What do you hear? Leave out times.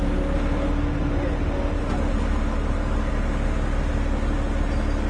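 Recovery truck's engine running steadily at idle, powering the lift as the crashed race car hangs above the flatbed.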